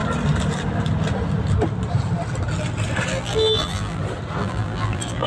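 Car cabin noise, a low steady rumble, with a few sharp clicks and knocks.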